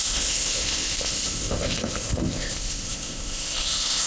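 Ground cluster-bean chutney paste sizzling in hot oil and tempering in a non-stick pan as it is stirred, with a few soft knocks about two seconds in. The sizzle grows louder near the end.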